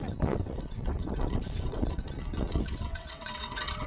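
Crowd of marathon runners heard from a camera carried by a running runner: footfalls and wind rumbling on the microphone, with rapid jingling. About three seconds in a single steady pitched tone starts and holds.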